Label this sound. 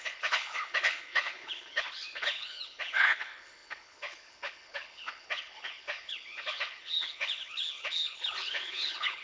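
macaws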